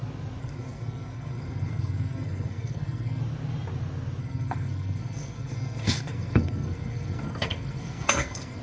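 Knocks and clinks of the metal housing of a 12-volt DC worm pump being handled as its head is taken off. There are four or five sharp knocks in the second half, over a steady low hum.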